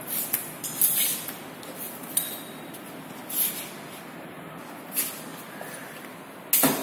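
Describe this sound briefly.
Scattered knocks and clinks of metal tongs and a crucible being handled at a muffle furnace.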